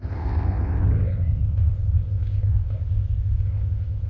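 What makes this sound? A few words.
engine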